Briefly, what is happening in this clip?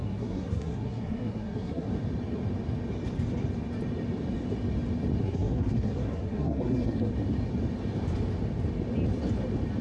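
Passenger express train running along the line, heard from on board: a steady rumble of wheels on the track with a faint hum.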